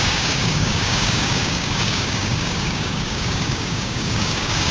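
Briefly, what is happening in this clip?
Heavy rain of a nor'wester thunderstorm, a steady rushing that swells and eases several times as the storm gusts.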